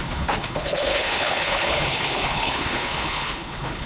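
Water running from a kitchen tap into a plastic measuring jug. The flow starts about a second in and eases off near the end.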